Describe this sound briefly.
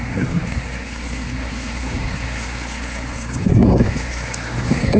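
A steady low mechanical hum, like an idling engine.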